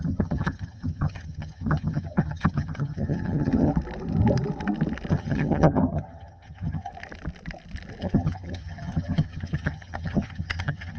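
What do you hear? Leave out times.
Water sloshing and gurgling, with irregular knocks and clatter through it.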